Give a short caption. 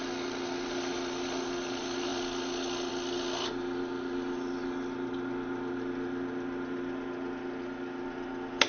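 WEN 5-speed benchtop drill press running quietly with a steady motor hum.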